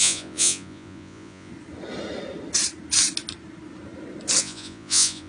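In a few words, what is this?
spray can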